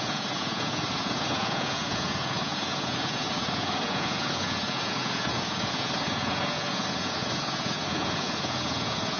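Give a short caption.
Large vertical band saw running steadily while ripping lengthwise through a thick, weathered timber beam salvaged from an old house.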